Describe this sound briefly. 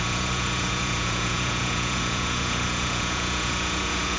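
Steady, unchanging electrical hum and hiss with a buzzy mix of fixed tones, the noise floor on the soundtrack of silent film footage; no sound from the filmed scene.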